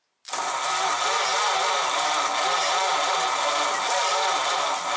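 Starter motor cranking a 1937 Ford flathead V8 with a fast, even churn, starting about half a second in and cutting off abruptly at the end; the engine does not catch and run.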